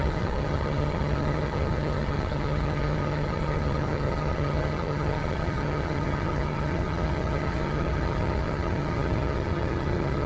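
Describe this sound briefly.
Honda CRF250 Rally's 250 cc single-cylinder engine running steadily at cruising speed, with wind rush.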